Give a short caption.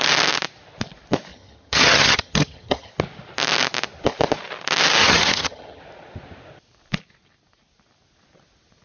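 Aerial fireworks going off in a rapid run.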